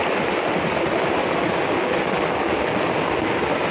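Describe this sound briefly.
Steady rain falling on leaves and a puddled dirt path, an even hiss with a patter of drops.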